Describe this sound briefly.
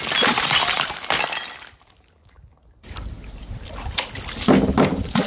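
Glass containers full of liquid being smashed and dropped.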